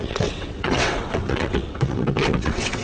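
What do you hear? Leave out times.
Hard-shell suitcase being handled and pushed back onto a store shelf among other luggage: a string of hollow knocks and bumps.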